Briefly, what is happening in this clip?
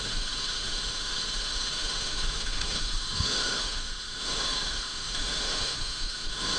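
Bajaj Pulsar RS200's single-cylinder engine running on a slow ride over a rough stone track, with wind rumbling on the microphone.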